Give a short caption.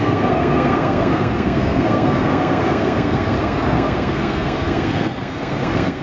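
Jet engines of a Thai Airways Airbus A330-300 climbing out after takeoff: a loud steady rush with whining tones that slowly fall in pitch as the airliner passes and draws away.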